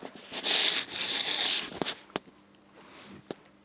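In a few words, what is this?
fabric rustling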